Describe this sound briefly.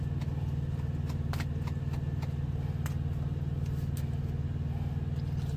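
Steady low drone of a semi-truck's diesel engine idling, heard inside the cab.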